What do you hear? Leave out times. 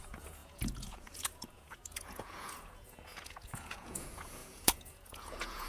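Close-miked eating sounds of a person eating rice and fried rohu fish in curry by hand: wet chewing, lip smacks and small crunches, with fingers mixing food on the plate.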